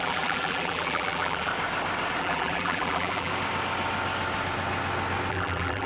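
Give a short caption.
Renault S170 fire truck's diesel engine idling steadily, heard close to the chassis.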